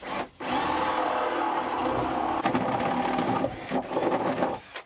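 Cordless drill with a spade bit boring a hole through wooden framing: a few short trigger blips, then a steady run of about four seconds under load that stops near the end.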